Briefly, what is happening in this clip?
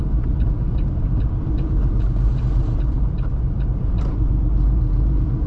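Semi-truck engine and road noise heard inside the cab while driving, a steady low rumble.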